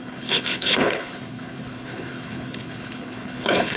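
Chef's knife knocking on a plastic cutting board while slicing a jalapeño: a few sharp knocks around a second in and two more near the end, with a faint steady hum between.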